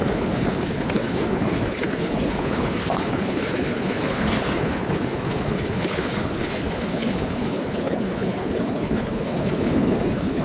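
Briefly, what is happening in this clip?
Steady ocean surf with wind buffeting the microphone, and a few faint clicks.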